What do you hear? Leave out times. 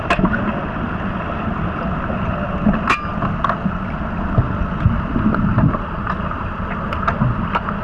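Underwater pool sound heard through an underwater camera during an underwater hockey game: a steady muffled rushing of water and bubbles, with many sharp little clicks and knocks scattered throughout.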